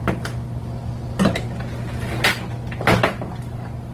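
Brush cutter engines and metal parts knocking and clunking against a metal workbench as they are handled, several separate knocks at uneven intervals, over a steady low hum.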